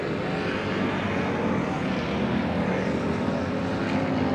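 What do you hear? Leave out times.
Several figure-eight race car engines running together around the track, their overlapping notes rising and falling as the cars accelerate and slow.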